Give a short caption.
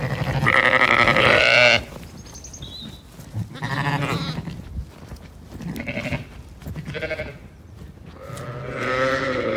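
Zwartbles sheep bleating again and again, about nine separate calls, some with a wavering pitch.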